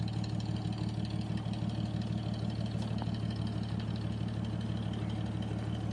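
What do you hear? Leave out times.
1932 Chevrolet coupe's overhead-valve six-cylinder engine idling steadily.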